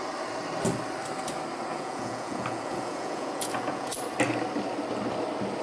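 Many metal fidget spinners whirring on their bearings on a wooden tabletop, a steady whir as they are flicked into spin one after another. A few sharp clicks come through, about half a second in and again around three and a half to four and a half seconds in.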